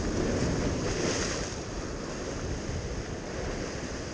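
Sea waves breaking and washing against a rocky shore, with a wave swelling into a louder hiss about a second in, over a low rumble of wind on the microphone.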